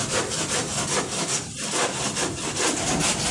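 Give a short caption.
Hand saw cutting through a woody orange jasmine (kamini) branch in quick, steady back-and-forth strokes.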